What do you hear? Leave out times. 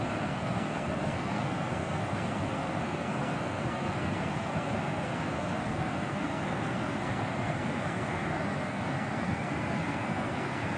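River rapids: fast whitewater rushing and churning over rocks, a steady, loud, unbroken rush of water.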